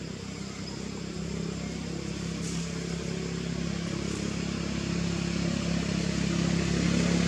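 A motor vehicle's engine running steadily and growing gradually louder as it approaches.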